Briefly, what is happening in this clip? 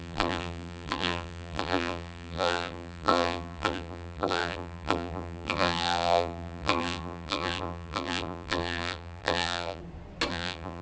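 Ground spice paste sizzling in hot oil in a metal wok.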